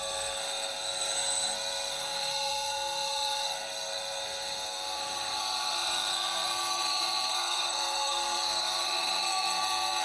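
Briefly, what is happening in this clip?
Esmog Spion EMF meter's speaker giving a steady electric buzz of many stacked tones, its audible signal for the electric field it is picking up from the mesh-shielded monitor.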